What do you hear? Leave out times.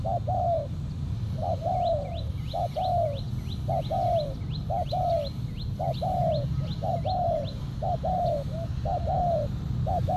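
Spotted doves cooing over and over.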